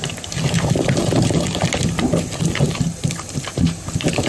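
Wooden dal masher (pappu gutti) mashing boiled gongura leaves and green chillies in a terracotta pot: rapid, irregular wet squelching with dull knocks of the wood against the clay.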